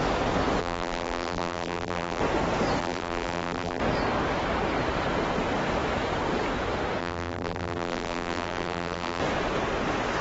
Spitham, in the woods near the sea
Morning, forest, beach, sea